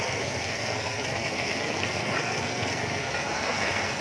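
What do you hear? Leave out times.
Steady water noise: splashing and sloshing in shallow lake water from a hooked fish thrashing and being handled.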